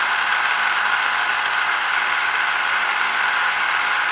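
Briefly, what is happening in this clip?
A steady, high-pitched whirring hiss with faint even tones running through it.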